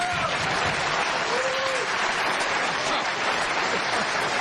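Studio audience applauding and laughing after a punchline, steady throughout, with a couple of brief raised voices over it.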